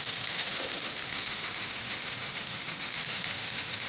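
Small horticultural grit poured steadily from a plastic jug onto model railway track in a wooden tray: a continuous rattle of many small stones landing on the sleepers and the building ballast bed.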